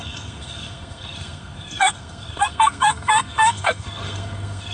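Wild turkey gobbler gobbling once, loud and close: a sharp opening note about one and a half seconds in, then a fast rolling run of notes.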